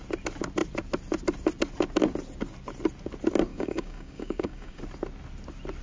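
Hands working at the ATV's starter relay among its plastic panels and wiring: an irregular run of small clicks and taps, with two louder knocks about two and three and a half seconds in.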